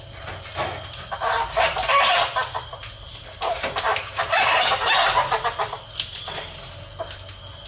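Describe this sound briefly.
Rats caught in a wire-mesh cage trap squeaking and scuffling, in three short bouts.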